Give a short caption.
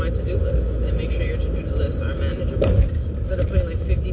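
Steady low road and engine rumble inside a moving car's cabin, with a woman's voice talking over it.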